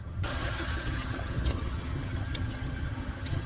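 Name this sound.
tire deflator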